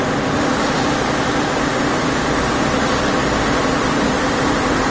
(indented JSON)
{
  "title": "wien iii - u-bahnhof erdberg",
  "date": "2009-10-02 16:45:00",
  "description": "u-bahnhof erdberg",
  "latitude": "48.19",
  "longitude": "16.41",
  "altitude": "160",
  "timezone": "Europe/Vienna"
}